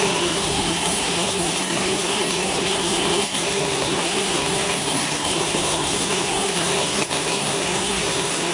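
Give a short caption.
Concrete mixer truck running steadily while it discharges concrete down its chute: a constant engine hum under a dense rushing, scraping noise.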